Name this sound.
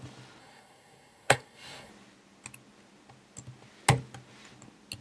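computer keyboard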